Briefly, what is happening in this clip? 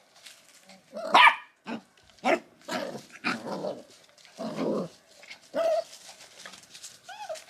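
Puppies play-fighting, with a quick, uneven string of high-pitched yips and short barks.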